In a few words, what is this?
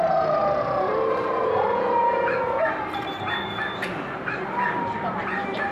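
voice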